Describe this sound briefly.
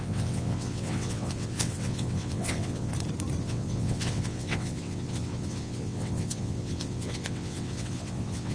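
Food-prep handling sounds: a paper towel rustling against raw lamb and a knife cutting between lamb ribs on a wooden board, with scattered small clicks over a low steady rumble.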